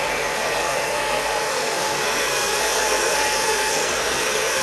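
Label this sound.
blower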